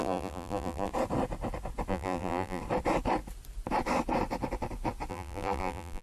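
Pencil scribbling on paper: a quick, irregular run of scratching strokes, as of a logo being sketched, that cuts off abruptly near the end.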